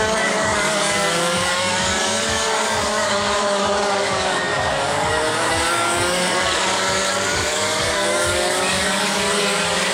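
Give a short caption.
Racing kart two-stroke engines, several at once, revving through a corner, their pitches rising and falling over one another as the drivers lift and accelerate.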